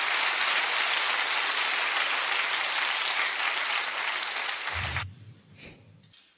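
Snooker crowd applauding a fluked escape from a snooker, cutting off after about five seconds. A short low hum and a single click follow as the applause ends.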